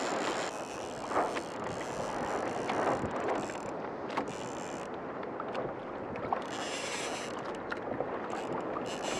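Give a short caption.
Wind buffeting the microphone and water sloshing against a sailing kayak's hull, with scattered knocks.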